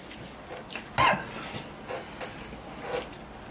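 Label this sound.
cough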